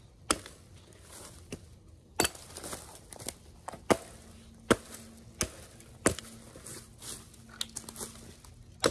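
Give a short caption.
Adler Canoe Axe chopping limbs off a fallen tree trunk.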